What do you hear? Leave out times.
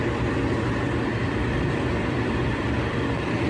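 Ceiling-mounted centrifugal exhaust fan running steadily: a whoosh of moving air over a low hum.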